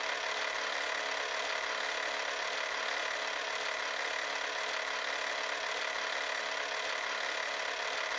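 Engine running steadily at one unchanging speed, a loud buzzing drone.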